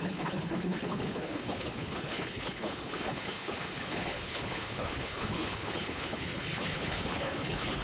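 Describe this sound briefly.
BR Standard Class 2 2-6-0 steam locomotive approaching under steam, its exhaust beat growing steadily louder.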